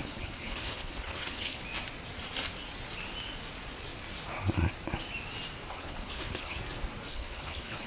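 Insects singing in a steady, shrill, unbroken drone. There is a brief low thud about four and a half seconds in.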